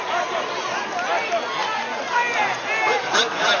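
Football crowd yelling and cheering during a play, many voices overlapping at once, with a few sharp claps or knocks near the end.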